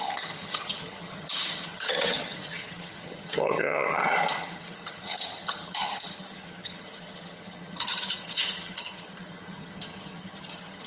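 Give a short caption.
Metal clinks and clicks of hand tools and small fuel-line fittings being handled and fitted: a banjo bolt with steel sealing washers.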